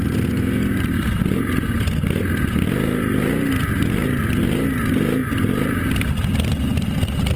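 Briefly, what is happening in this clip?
Motorcycle engine running loud and close, its pitch rising and falling with throttle blips as the bike moves at walking pace.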